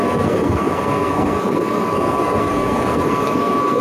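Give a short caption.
Steady running noise from industrial drive equipment: a fan-like rush with a constant high whine through it, unchanging throughout.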